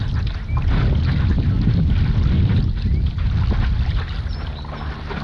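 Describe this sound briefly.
Water splashing and lapping around a stand-up paddleboard as it moves along, with small splashes throughout.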